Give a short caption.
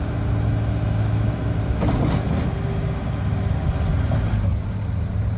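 Case TR270 compact track loader's 74 hp Tier 4 diesel engine running under load as the loader arms and bucket are worked, with several sharp metallic clanks.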